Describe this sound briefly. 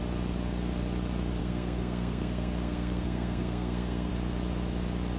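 Steady low electrical hum with a faint even hiss: the noise floor of a blank stretch of home videotape after the recording has ended.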